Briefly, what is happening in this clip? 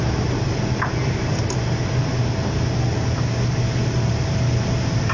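Steady low mechanical hum with a faint steady whine above it, and a few light clicks as wires are handled with pliers.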